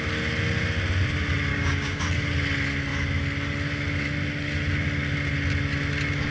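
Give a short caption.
Snowmobile engine running at a steady cruise. Its pitch dips and climbs again a few times as the throttle eases and opens.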